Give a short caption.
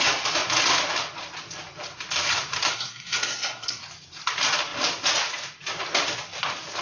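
Plastic protective wrap and cardboard packaging crinkling and rustling in irregular bursts as they are handled and pulled open.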